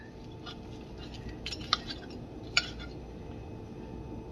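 A metal fork clinking and scraping lightly on a ceramic plate while cutting into a pancake, with a few sharp clicks about two and three seconds in.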